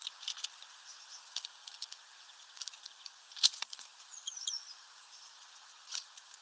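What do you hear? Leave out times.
Great tits and a blue tit at a seed feeder: irregular sharp taps and clicks of beaks pecking at sunflower seeds and of feet landing on the tray and twig perches.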